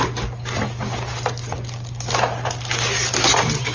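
Paper and plastic packaging crinkling and rustling in the hands as items are taken out of a box, in irregular bursts with a few sharp crackles, growing busier near the end, over a steady low hum.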